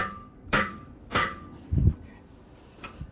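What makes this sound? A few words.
hammer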